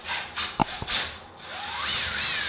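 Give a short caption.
Cordless impact driver driving a 1-inch screw through a plastic mounting plate into the wall.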